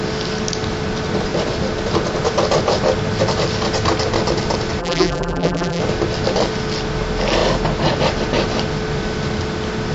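A thin wooden stick loaded with ink scratching and dabbing on paper in quick, irregular short strokes, over a steady faint hum.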